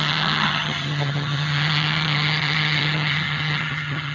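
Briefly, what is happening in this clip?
Nissan Patrol GR Y60's 2.8-litre straight-six turbodiesel revving hard as the 4x4 drifts in circles on snow, with a hiss from the spinning tyres throwing up snow.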